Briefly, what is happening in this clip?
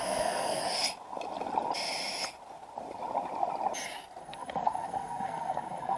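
Scuba diver breathing through a regulator underwater.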